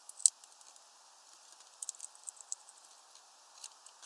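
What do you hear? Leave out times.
A hawfinch cracking and handling sunflower seeds on a tray feeder: irregular sharp clicks and taps of bill on seed and of seeds and husks on the tray, sometimes in quick runs of several.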